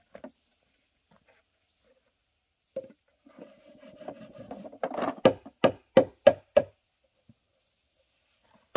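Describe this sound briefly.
Machete chopping into a green bamboo pole, sharp separate strikes on the wood.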